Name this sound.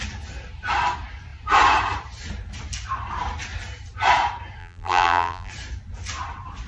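breathing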